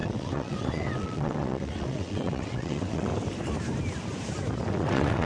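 Wind noise on the microphone over the wash of shallow sea surf, with splashing near the end as a child slaps the water with his hands.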